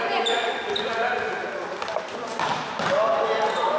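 Live floorball play in an echoing sports hall: players' shouts and calls, with sharp clacks of sticks striking the plastic ball about two, two and a half and three seconds in. A brief high squeak comes about half a second in.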